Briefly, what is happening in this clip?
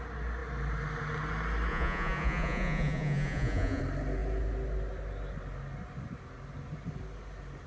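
A vehicle going past.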